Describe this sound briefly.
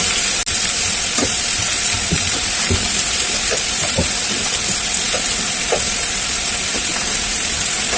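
Eggplant slices frying in hot oil in a pan: a steady sizzle with scattered sharp clicks and pops.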